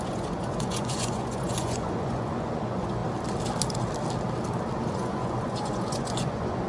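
Dried rosemary and rose stems rustling and crackling as the brittle bunch is shaken and handled, in several short crisp spells.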